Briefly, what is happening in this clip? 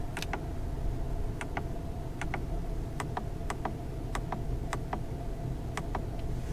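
Plastic climate-control toggle switches on a car's centre console being pressed one after another, giving about eight sharp double clicks over a faint steady hum.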